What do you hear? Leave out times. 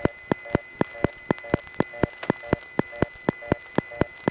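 Telephone line audio from the Laurelton crossbar exchange. Irregular groups of sharp clicks come first over faint steady tones.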